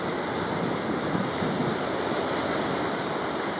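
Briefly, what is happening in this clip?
Sea waves washing against a rocky shore with wind on the microphone.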